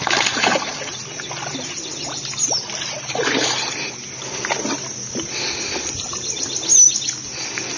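A hooked rohu splashing and thrashing at the water's surface as it is drawn in to the bank on a fishing line, in irregular bursts. Near the end comes a short high-pitched chirp.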